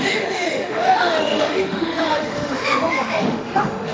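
Crowd chatter in a large gym hall: many adults and children talking at once, with high children's voices standing out.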